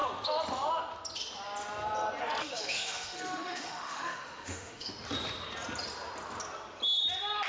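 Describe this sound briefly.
A basketball bouncing on a hardwood gym floor during play, under voices calling out almost continuously.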